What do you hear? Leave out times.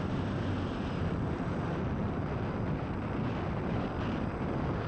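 Steady wind rushing over a camera mounted on a Bixler 2 foam RC plane in flight, with the steady hum of its Turnigy brushless motor and 8x5 propeller underneath.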